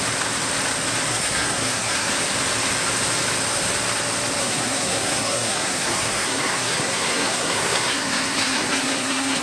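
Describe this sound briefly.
John Deere 8820 Titan II combine harvesting corn with its eight-row 843 corn head: the engine and threshing machinery run steadily with an even drone and a low hum.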